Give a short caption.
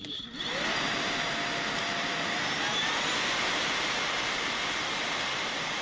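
Bosch BCS612GB cordless vacuum's handheld motor unit clicked on and spinning up to a steady whine.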